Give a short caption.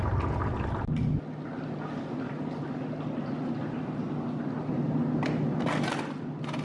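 Plastic food containers knocking against each other and the shelf as they are pushed into a freezer.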